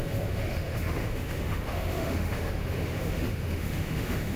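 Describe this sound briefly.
Train running along the track, heard from aboard: a steady, even rumble of the wheels and carriage.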